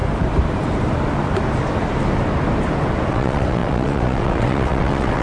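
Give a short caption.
Steady low rumble of outdoor city ambience, with a few faint clicks.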